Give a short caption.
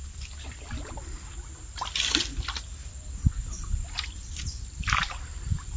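Wooden paddle stroking through still canal water beside a small boat.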